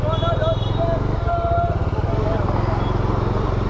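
Motorcycle engine running steadily at low revs under way, heard from the rider's seat. Over it, a person's voice calls out during the first couple of seconds.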